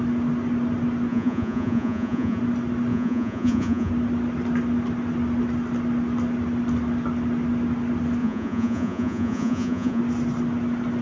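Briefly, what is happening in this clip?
A machine's steady hum, one unchanging low tone over a hiss, with a few faint clicks from food containers and chopsticks being handled.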